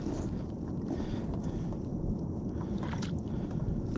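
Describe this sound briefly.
Steady wind rumble on the microphone, with scattered small clicks and knocks.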